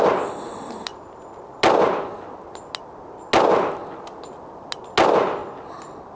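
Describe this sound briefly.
Glock 21 Gen 3 pistol firing .45 ACP in slow, evenly paced single shots.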